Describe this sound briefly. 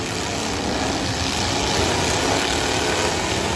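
Several pickup truck engines running and revving together in a demolition derby, pitches rising and falling as the drivers accelerate and back off, over a steady loud din.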